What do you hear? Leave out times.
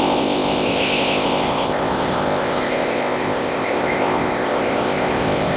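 Wood-Mizer LX50 Start band sawmill running, its engine droning steadily while the band blade saws through a cherry log.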